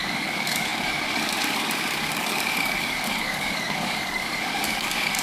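Food processor motor running steadily under load with a high whine, its blade chopping raw meat into a smooth paste for chả.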